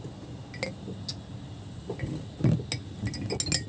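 Metal clinks and knocks from clutch booster parts being handled on a wooden workbench: the piston, its rod and the return spring. A cluster of bright, ringing clinks comes near the end.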